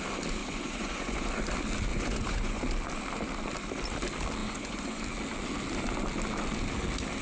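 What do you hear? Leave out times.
Mountain bike tyres rolling over dry dirt and loose rock, with a steady crunchy hiss and many small clicks and knocks.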